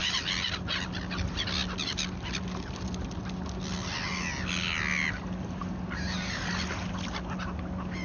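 Seagulls calling several times, with one longer call that falls in pitch about four and a half seconds in, over a steady low hum.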